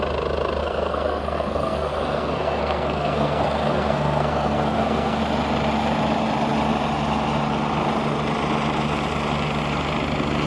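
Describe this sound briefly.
Helicopter flying low overhead and descending toward its landing spot, its rotor and turbine engines making a steady loud drone with low humming tones.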